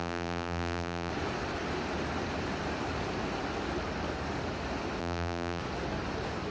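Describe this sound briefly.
A mountain stream rushing steadily, a constant even wash of water.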